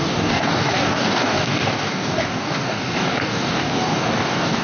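Monkeys splashing as they wade and swim through shallow water, a quick run of small splashes in the first three or so seconds, over a steady high-pitched whine.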